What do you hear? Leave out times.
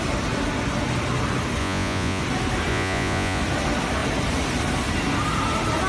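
Steady background noise of a factory workshop.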